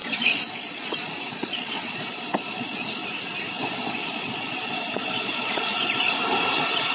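Insects chirping in the surrounding grass and bushes: high-pitched calls in short bursts of rapid pulses, repeating irregularly, with a couple of faint sharp clicks.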